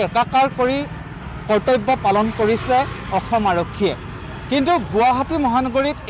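A man speaking, with a steady low vehicle hum beneath the voice.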